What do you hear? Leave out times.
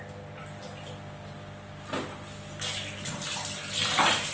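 Kitchen tap running into a stainless steel sink, the water splashing over a bowl of buni berries being rinsed by hand.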